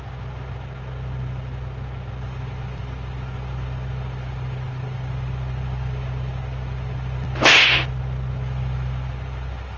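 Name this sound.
slap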